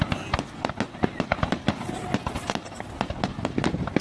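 Fireworks display: aerial shells bursting in a rapid, irregular run of sharp bangs, about five a second, over a low rumble.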